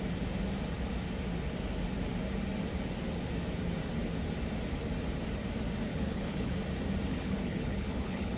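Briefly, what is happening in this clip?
Automatic car-wash gantry running: a steady rushing noise of spray and air with a low hum underneath, heard from inside a car waiting in the wash tunnel.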